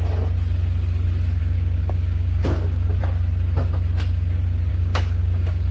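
Scattered sharp plastic clicks and knocks from handling an RC boat while a battery is fitted, with a cluster near the end, over a steady low hum.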